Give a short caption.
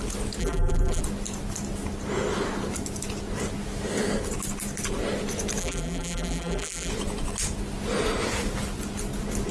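Scattered crisp clicks and snips close to the microphone, coming irregularly with no steady rhythm, with a couple of soft low thumps.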